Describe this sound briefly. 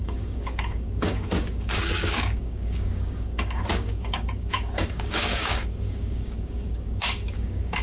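Cordless drill/driver backing screws out of the projector's plastic base.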